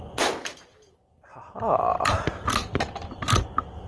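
A single sharp crack of a .22 rifle shot from a Savage Mark II FV-SR, followed after a short gap by a series of clicks and knocks with rustling between them.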